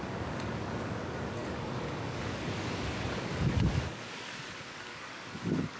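A steady, even outdoor background hiss with no clear source, and two soft low bumps, one about four seconds in and one near the end.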